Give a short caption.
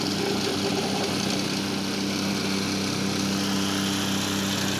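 Vibratory plate compactor running steadily, its small petrol engine holding a constant working speed while the plate vibrates over loose crushed-stone sub-base, compacting it.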